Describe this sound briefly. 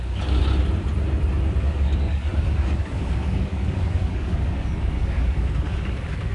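Jeepney's diesel engine and road noise heard from inside the open passenger cab, a steady low rumble.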